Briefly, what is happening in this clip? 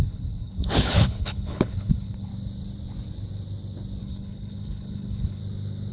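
An engine running steadily with a low hum.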